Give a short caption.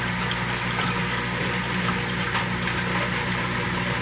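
Saltwater aquarium's water pump running: a steady hum under water flowing and bubbling, with small ticks scattered throughout.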